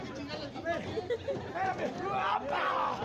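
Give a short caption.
Crowd of spectators shouting and chattering with overlapping voices.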